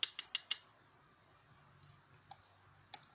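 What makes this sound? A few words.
bowl tapping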